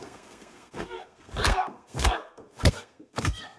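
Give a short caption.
Fight scene impacts: a rapid series of about nine sharp punch and body-blow thuds.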